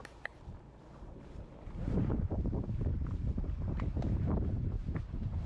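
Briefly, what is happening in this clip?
Wind buffeting the microphone.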